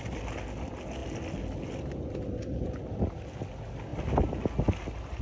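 Wind buffeting the microphone over a steady low rumble, with a few sharp hoofbeats of horses trotting on a dirt track in the last couple of seconds.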